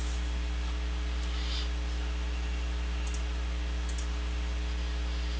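Steady electrical mains hum with background hiss, with a couple of faint clicks in the middle.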